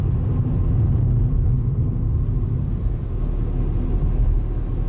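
Steady low engine and road rumble heard from inside a moving car's cabin.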